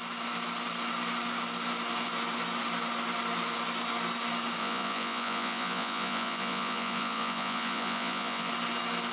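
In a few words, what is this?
tool post grinder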